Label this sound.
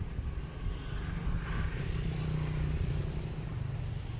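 motor vehicle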